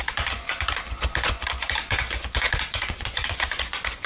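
Keyboard typing: a rapid, irregular run of key clicks that cuts off suddenly just before the end.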